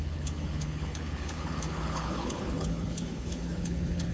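Car engine running, heard from inside the cabin, with a regular ticking about three times a second.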